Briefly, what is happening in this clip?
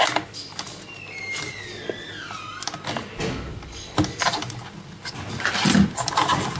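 Irregular clicks, taps and scrapes of fingers and nails on the plastic memory-bay cover and case of an Asus 1015B netbook as the stuck cover is worked loose.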